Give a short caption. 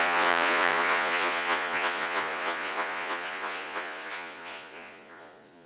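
Audience applauding.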